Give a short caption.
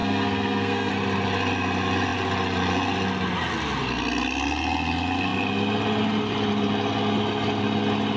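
Caterpillar D6R XL bulldozer's diesel engine running steadily as the machine pushes earth.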